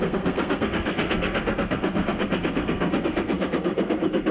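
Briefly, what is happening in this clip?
Steam locomotives working hard up a steep gradient: a fast, even run of exhaust beats with the rumble of the train.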